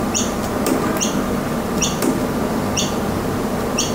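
A bird chirping faintly, a short high call repeated about once a second.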